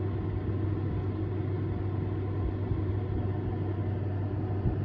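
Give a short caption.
Perfect Aire window air conditioner running: a steady low hum under the even rush of its fan.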